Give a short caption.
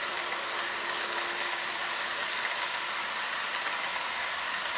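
HO scale model freight train, an Algoma Central SD40-2 model locomotive pulling a string of grain hopper cars, rolling past on model track.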